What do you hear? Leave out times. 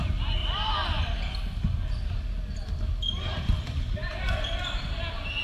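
Indoor volleyball play on a hardwood gym floor: sharp thumps of the ball being hit and landing, brief high squeaks of sneakers on the court, and players' voices calling out over the low hum of a large hall.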